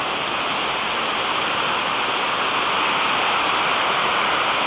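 Steady rush of water falling down the walls of the National September 11 Memorial's reflecting pool, growing a little louder about three seconds in.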